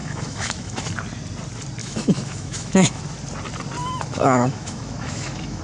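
Long-tailed macaques calling: one short, sharp call about three seconds in, then a wavering cry a little over a second later, with quiet rustling between.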